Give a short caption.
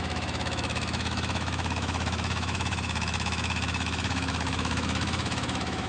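Tata Hitachi Zaxis mini excavator's diesel engine running steadily as the machine digs soil.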